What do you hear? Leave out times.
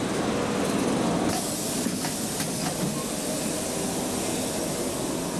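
A standing Lidingöbanan A30B tram running its equipment: a steady hum.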